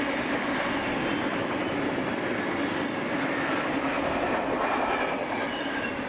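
Freight train cars rolling past: a loud, steady rumble of wheels on rail with a clattering of wheels over the track and a constant hum.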